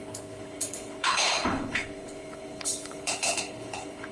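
Stainless steel bowls and a spoon clinking and scraping as poppy seeds and cashews are tipped into a mixer-grinder jar. There are several separate clinks, the loudest about one and a half seconds in, over a faint steady hum.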